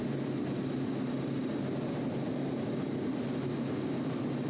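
Loud, steady machine-room drone of refrigeration rack compressors and condenser fans running, with a constant low hum.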